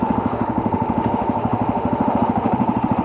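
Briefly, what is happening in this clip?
Moped engine running steadily under way.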